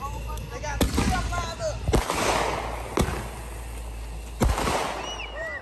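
Aerial fireworks bursting: four sharp bangs roughly a second apart, with a crackling hiss after the second.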